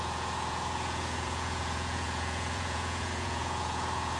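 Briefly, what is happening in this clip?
A motor running with a steady low hum, unchanging throughout.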